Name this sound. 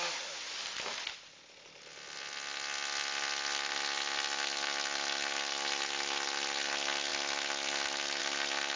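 chainsaw, Tesla coil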